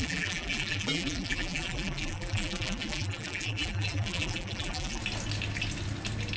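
Cooking oil heating in a metal kadai, with a faint, steady fine crackle and sizzle, over a low steady hum. One sharper click about a second in.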